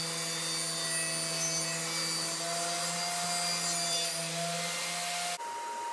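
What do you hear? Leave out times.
A table saw runs steadily as it rips a thin sheet-stock panel for drawer bottoms, a steady motor hum under the cutting noise.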